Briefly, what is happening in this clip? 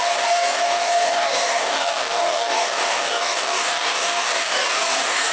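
Handheld salon hair dryer running steadily on wet curly hair: a rushing blow of air with a steady high whine over it.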